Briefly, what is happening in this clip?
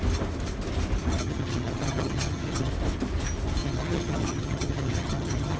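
Steam locomotive under way, heard from its footplate: a loud, steady rumble with a dense clatter of wheels on the rails.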